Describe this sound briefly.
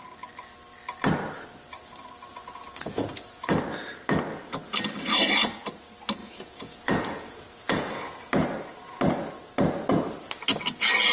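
Bench vise being slowly cranked down to press a new sealed bearing into a mower deck spindle hub.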